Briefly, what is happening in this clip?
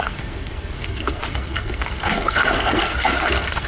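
Shallow stream water sloshing and splashing irregularly as hands work and rinse in it.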